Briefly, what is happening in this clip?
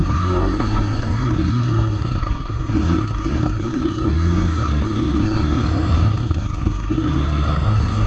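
Husqvarna dirt bike engine running under load on a trail ride, its pitch rising and falling again and again as the throttle is worked.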